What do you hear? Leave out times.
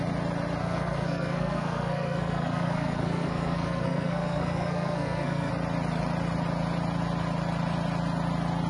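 Floating fish-feed pellet extruder running steadily at an unchanging pitch, powered and turning out pellets.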